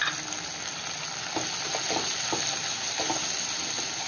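Onion and spice masala sizzling in oil in a kadai over a low flame, stirred with a wooden spatula that scrapes and knocks against the pan several times.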